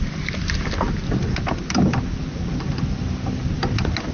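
Aluminum jon boat being steered by its bow-mounted electric trolling motor: a steady low hum and rumble, with several sharp clicks and knocks from handling gear in the boat.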